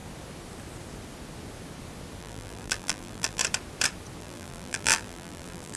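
Headband sliders of JustBeats on-ear headphones being pulled out and adjusted, clicking through their notches: about eight sharp clicks over a couple of seconds, starting about halfway through, over a steady hiss.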